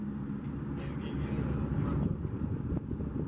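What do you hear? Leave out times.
Road traffic and vehicle engines: a steady low rumble.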